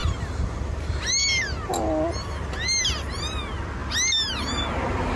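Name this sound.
kitten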